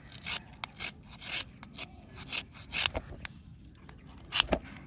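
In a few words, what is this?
knife scraping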